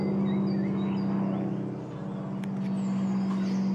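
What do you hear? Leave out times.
Small single-engine propeller plane's piston engine giving a steady drone as it passes overhead, its pitch shifting slightly. A bird sings short, high, falling phrases now and then.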